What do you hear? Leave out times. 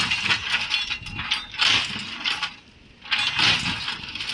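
Broken bricks and concrete crashing and clattering as a backhoe bucket breaks up demolition rubble.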